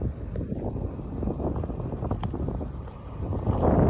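Heavy-duty pickup truck driving slowly across a harvested field towing a gooseneck trailer, its engine rumbling and its tyres crackling over the stubble. It grows louder near the end as it comes alongside.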